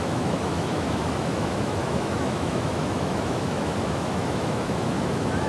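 Low waterfall pouring over a bedrock ledge into a pool at fairly low flow: a steady, even rush of water.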